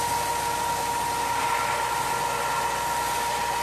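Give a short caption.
A few faint clicks.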